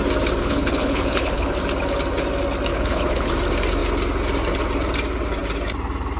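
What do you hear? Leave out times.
New Holland 3630 tractor's three-cylinder diesel engine running steadily under load while pulling a mounted reversible mouldboard plough through the soil.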